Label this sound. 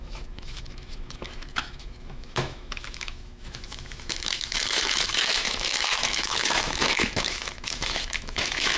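foil wrapper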